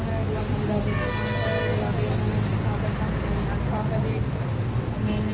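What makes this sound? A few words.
vehicle horn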